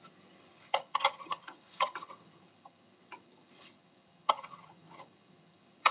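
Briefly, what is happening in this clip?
A metal spoon clinking and scraping against a clear plastic container of ground coffee and the espresso maker's filter basket as grounds are spooned in. The light taps come in two runs.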